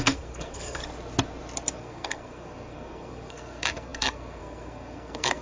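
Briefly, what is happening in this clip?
Typing on a computer keyboard.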